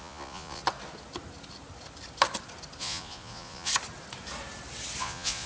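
A few short, sharp plastic clicks as the oil filler cap is put back on the engine's filler neck, the loudest about two and a half seconds in, over a faint steady background.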